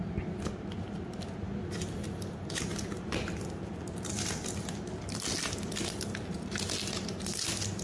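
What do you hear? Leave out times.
A trading card pack wrapper being torn open and crinkled.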